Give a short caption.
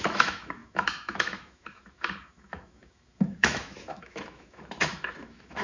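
Irregular clicks, taps and light knocks of hand tools and plastic parts as a generator's air box and carburetor are being taken off.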